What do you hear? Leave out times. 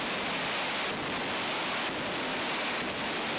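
Jet-powered drag-racing funny cars' turbine engines running at the starting line.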